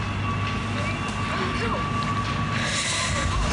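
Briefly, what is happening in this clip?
A car passing on the street.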